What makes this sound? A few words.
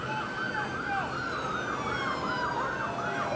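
siren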